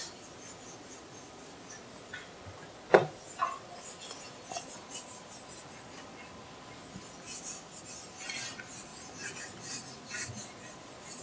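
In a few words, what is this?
whiteboard eraser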